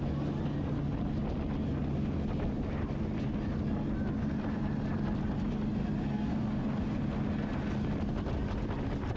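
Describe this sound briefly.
Jet boat engine running with a steady low drone, over rushing water and wind buffeting the microphone.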